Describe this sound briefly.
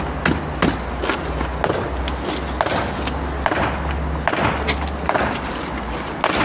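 A blade chopping down onto a wooden block.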